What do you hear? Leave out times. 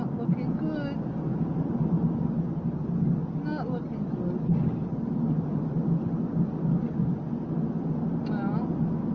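Steady low rumble of a car's engine and tyres on the road, heard from inside the moving car, with brief faint snatches of voice now and then.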